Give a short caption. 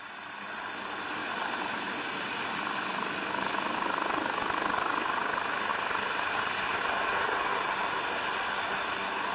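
AgustaWestland AW139 helicopter's twin turboshaft engines and rotor running steadily on the ground before lift-off, a high turbine whine over the rotor noise.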